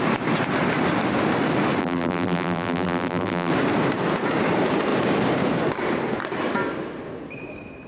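Crowd in a sports hall cheering and rapidly beating inflatable thunder sticks and clapping after a point is won, a loud dense clatter that dies away about six and a half seconds in.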